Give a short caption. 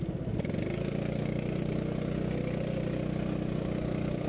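Kart engine heard from onboard, running hard under throttle with a steady buzzing note that eases off and picks up again a few times.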